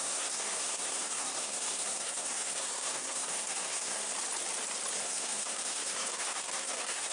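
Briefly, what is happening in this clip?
Tractor-drawn reaper-binder at work cutting and binding a cereal crop: a steady, fast mechanical clatter of the binder's moving parts over the tractor engine running.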